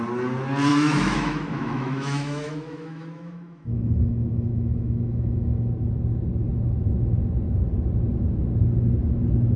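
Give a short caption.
Ford Fiesta rally car engine revving and pulling away, its pitch climbing steadily through the revs.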